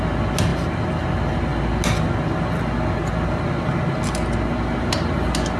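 Sharp little clicks and taps of small tools and parts being handled on an opened MacBook Pro and the desk beside it, about five in all, the loudest about two seconds in, over a steady low hum.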